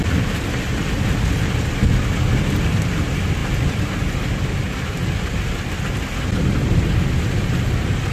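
Torrential thunderstorm rain falling steadily, with low rolls of thunder rumbling underneath that swell a little about a quarter of the way in and again past two-thirds.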